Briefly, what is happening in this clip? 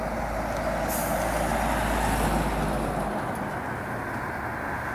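Road traffic on a dual carriageway: cars, vans and lorries passing one after another, the tyre and engine noise swelling and fading as each goes by.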